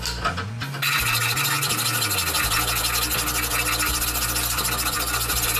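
Flat hand file rasping across the edge of a steel plate in steady strokes, starting about half a second in.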